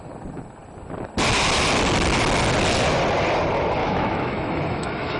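Rockets being fired: a sudden, very loud roar starts about one and a half seconds in and carries on, its high hiss easing a couple of seconds later.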